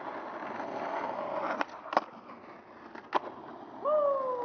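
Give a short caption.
Skateboard wheels rolling over asphalt and concrete, with sharp clicks and knocks from the board, heard across several short clips with abrupt cuts.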